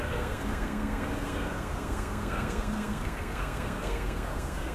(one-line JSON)
{"title": "Berlin: Vermessungspunkt Friedel- / Pflügerstraße - Klangvermessung Kreuzkölln ::: 29.06.2012 ::: 02:21", "date": "2012-06-29 02:21:00", "latitude": "52.49", "longitude": "13.43", "altitude": "40", "timezone": "Europe/Berlin"}